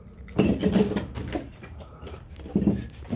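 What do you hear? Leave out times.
Footsteps on loose rubble and debris.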